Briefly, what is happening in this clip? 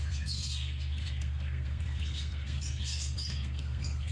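Young ducks peeping: many short, high-pitched calls repeated continuously, over a steady low hum.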